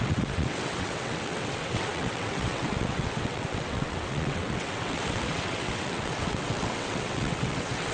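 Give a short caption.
Sea waves breaking and washing over black volcanic shore rocks in a steady surf, with wind gusting on the microphone.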